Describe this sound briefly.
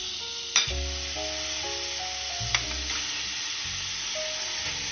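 Cubes of pork belly sizzling as they fry in a hot stainless steel pan.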